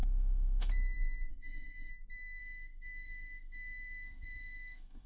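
The motorhome's Euro 6 engine runs briefly and is switched off with a click about a second in. A warning chime then beeps about six times, evenly and at a steady high pitch, after the engine stops.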